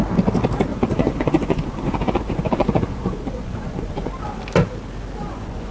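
Scissors cutting through fabric: a quick run of snips with the blades clicking for about three seconds, then a single click a little later.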